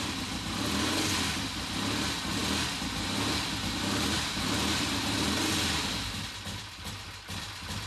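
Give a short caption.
1967 Triumph TR6's 650 cc parallel-twin engine running moments after being kick-started into life.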